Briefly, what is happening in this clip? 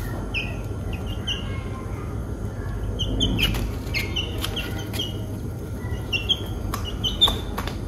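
Young chickens peeping: short, high, slightly falling notes repeated irregularly, with a few sharp clicks.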